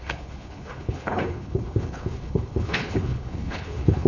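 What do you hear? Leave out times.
Dry-erase marker writing on a whiteboard: a run of faint, short, irregular strokes.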